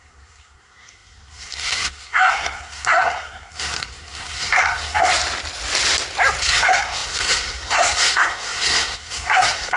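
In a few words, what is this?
dog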